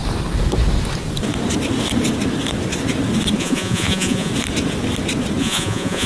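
A run of about ten sharp snips, one every half-second or so, starting about a second in: wild thyme stems being cut at harvest.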